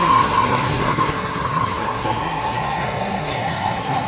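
Heavy rain and cars driving through floodwater on a city street make a steady rushing hiss. Over it, a single high tone holds, dips slowly in pitch about three seconds in, and rises again.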